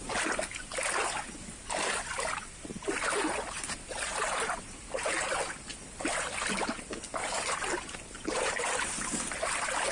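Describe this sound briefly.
Wading through a shallow muddy creek.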